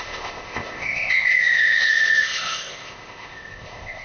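A loud whistle about a second in: one long note that slides slowly down in pitch over about a second, over the noise of a crowd.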